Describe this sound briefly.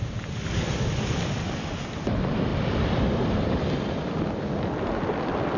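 Heavy storm surf breaking and washing over a rocky, cobbled shore, with strong wind buffeting the microphone.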